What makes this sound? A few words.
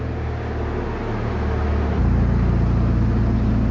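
car engine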